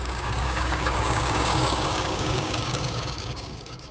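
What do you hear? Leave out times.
Bassett-Lowke clockwork 4-4-0 locomotive 'Prince Charles' running past with a short train of tinplate wagons: the clockwork mechanism and the wheels on the track.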